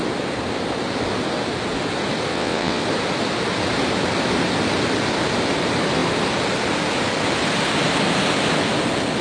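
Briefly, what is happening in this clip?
Heavy storm surf breaking and surging against a pier.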